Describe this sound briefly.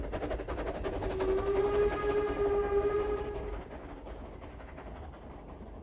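Steam locomotive chuffing quickly.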